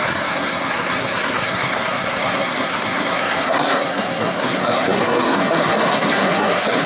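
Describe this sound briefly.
CDI C60 mobile crusher running steadily.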